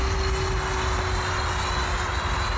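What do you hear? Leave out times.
Electric ducted fan of a Sebart Mini MB-339 model jet flying overhead.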